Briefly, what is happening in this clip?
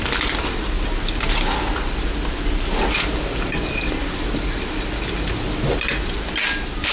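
Eating sounds: short clicks and smacks from a metal fork on a glass plate and from chewing.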